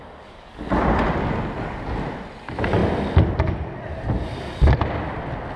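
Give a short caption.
BMX bike tyres rolling on a concrete floor, broken by a string of sharp thuds and clacks as the bike hops onto and lands off a wooden ledge box.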